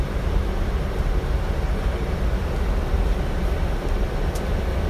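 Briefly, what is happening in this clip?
Steady low rumble of engine and airflow noise inside the flight deck of a Boeing 777 freighter.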